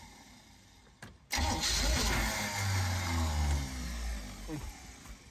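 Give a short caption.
Boat's 350 Chevy V8 inboard engine running.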